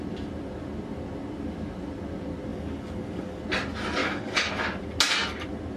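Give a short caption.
A steady low mechanical hum with a few light metallic clicks.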